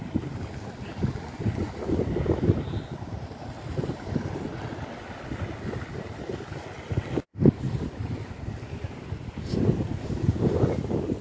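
Wind buffeting the camera microphone: an uneven, gusting rumble that swells and eases, breaking off for an instant about seven and a half seconds in.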